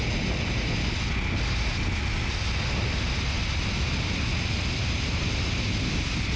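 Steady rush of wind buffeting the microphone, with the zipline trolley running along the cable at high speed.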